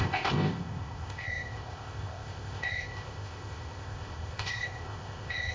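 Kenwood microwave oven door shut with a thud about half a second in, followed by four short high beeps from its control panel as the cooking time is set.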